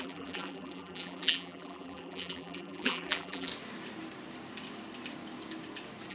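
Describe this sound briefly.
Scattered soft clicks, taps and rustles of hands stretching elastic rubber meat netting over a ham held in a short length of pipe.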